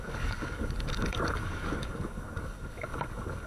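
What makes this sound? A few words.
paddle strokes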